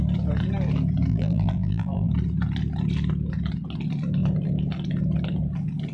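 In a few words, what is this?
engine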